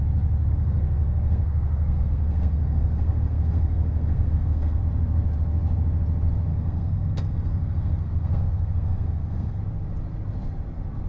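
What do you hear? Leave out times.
Onboard running sound of a KiHa 48 500-series diesel railcar: a steady low rumble from its diesel engine and running gear.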